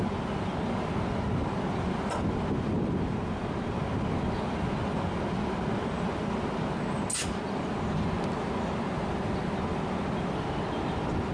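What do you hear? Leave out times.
Commuter train standing at a station, its idling diesel locomotive giving a steady rumble.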